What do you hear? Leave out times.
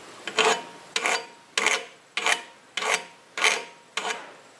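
Hand file rasping across the edge of a spoon-metal arrowhead held in a wooden vise.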